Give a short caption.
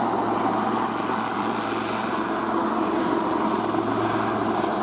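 Two Westland Wildcat helicopters, each driven by twin T800 turboshaft engines, flying in close formation.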